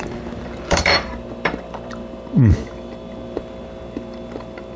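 A metal spoon clinks against a ceramic soup bowl about a second in, followed by a short falling hum from the taster and a few light taps of the spoon and tableware.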